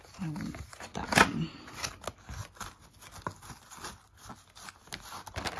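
Laminated cards and clear plastic binder pockets being handled and flicked through: a run of light clicks, taps and plastic rustles. There are two brief murmurs of voice, the louder about one and a half seconds in.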